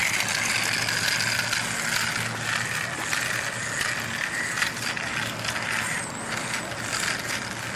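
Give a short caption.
A small single-motor two-wheeled toy robot's motor and gears whirring as its wheels roll over asphalt, with a steady run of rattling clicks.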